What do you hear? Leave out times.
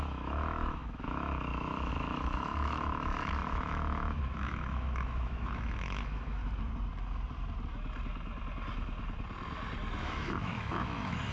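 Motocross dirt bike engine revving hard and easing off again and again as it is ridden around the track, its pitch rising and falling repeatedly. Heard from on board, with wind rushing over the microphone.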